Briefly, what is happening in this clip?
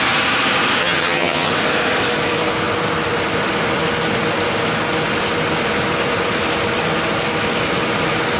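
Potato harvester running close up: a loud, steady machine noise of its drive and the conveyors and elevator carrying potatoes.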